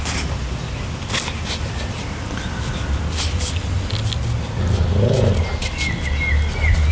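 Garden ambience with a steady low wind rumble on the microphone and scattered small clicks. A short low growl-like sound comes about four and a half seconds in, and a bird's wavering chirps run through the last second or so.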